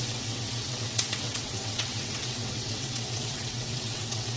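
Diced onions frying in olive oil in a hot cast-iron skillet: a steady sizzle with scattered crackles and pops, the sharpest about a second in.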